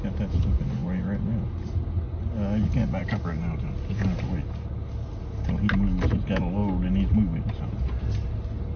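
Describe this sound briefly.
A car's engine running, a steady low rumble heard from inside the cabin as the car slowly backs up.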